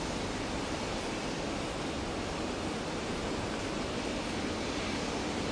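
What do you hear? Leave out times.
Steady, even hiss of the location recording during a silent take.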